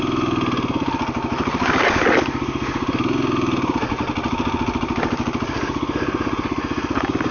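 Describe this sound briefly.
A person breathing hard in short, uneven bursts.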